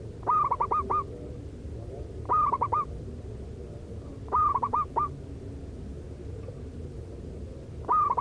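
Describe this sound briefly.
Local perkutut (zebra dove) cooing.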